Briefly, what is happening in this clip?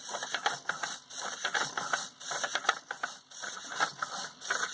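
Small hobby servo motors of a four-legged walking robot whirring and rattling in bursts.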